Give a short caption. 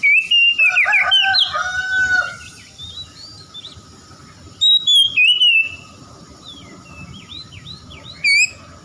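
Oriental magpie-robin singing.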